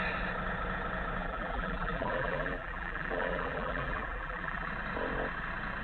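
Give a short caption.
Radio-controlled model trucks running with a steady engine-like hum.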